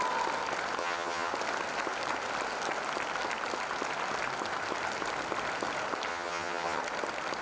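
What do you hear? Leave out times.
Theatre audience applauding, a steady, dense clapping.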